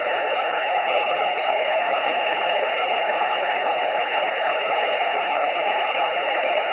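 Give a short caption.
Icom IC-910H transceiver's speaker giving a steady loud hiss of receiver noise on an empty channel.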